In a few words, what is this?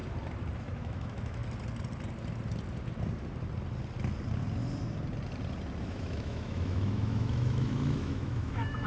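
car engine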